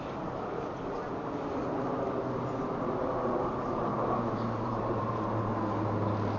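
A vehicle running, its sound slowly growing louder, with a steady low hum joining about four seconds in.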